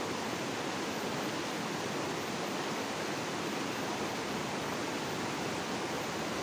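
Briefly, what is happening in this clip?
Fast, muddy river rushing over rocks in shallow rapids: a steady, even roar of water.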